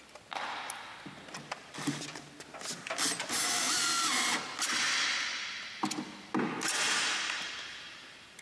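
Cordless drill driving wood screws to fasten a woofer into a plywood horn speaker cabinet, in several short runs with a few clicks between, the motor whine dropping as a screw seats. Each run echoes and fades slowly.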